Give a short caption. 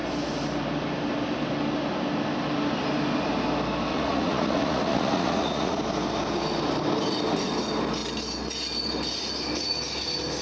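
Adtranz class 220 diesel-electric locomotive running at a station.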